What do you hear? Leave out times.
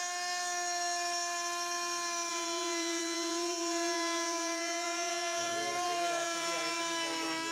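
DCK compact trim router running at high speed, cutting a groove into a laminate-faced door panel.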